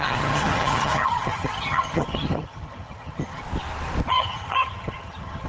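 A dog barking in short, sharp yips: two near the start and two louder ones about four seconds in.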